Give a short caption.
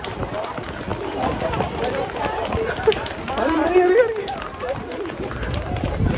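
Footsteps of a crowd running on pavement, a rapid run of light impacts, with indistinct voices among them.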